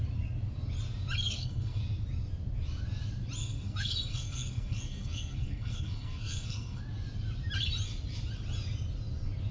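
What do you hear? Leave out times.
Many birds chirping and calling all around.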